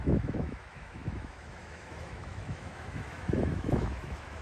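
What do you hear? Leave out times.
Wind buffeting a phone microphone: an uneven low rumble that swells in gusts.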